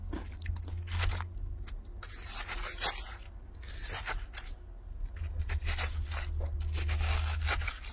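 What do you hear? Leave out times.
Metal spoon scraping and scooping juicy watermelon flesh out of a halved melon.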